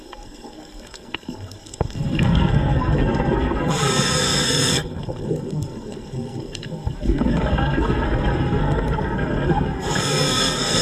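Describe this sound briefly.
Underwater rushing and gurgling of water around a spearfishing camera.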